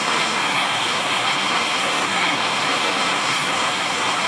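Engines running steadily at an unchanging pitch: the pumps filling the Aqua Dam with water and the excavator hauling it out with a rope.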